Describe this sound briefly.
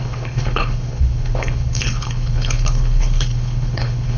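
Close-up chewing and biting of soft, chewy cream-filled butter condensed-milk bread, with many small wet mouth clicks scattered throughout. A steady low hum runs underneath.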